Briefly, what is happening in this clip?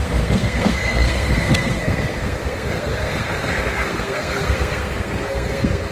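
CFR Siemens Desiro diesel multiple unit passing close by, its wheels clicking over the rail joints.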